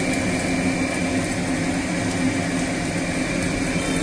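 A pot of curry simmering on a gas stove: a steady low bubbling hiss, with a faint steady hum underneath.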